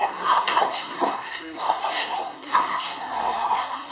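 English bulldog snuffling and breathing noisily while it play-bites and nuzzles a person's hands, with voices behind.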